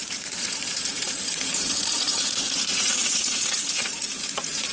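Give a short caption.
Yellowtail (hamachi) fish collar pieces sizzling and crackling in hot oil in a frying pan.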